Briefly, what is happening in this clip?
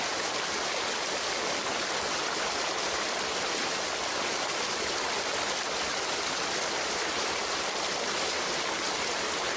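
Rushing water: a steady, even hiss with no rise and fall.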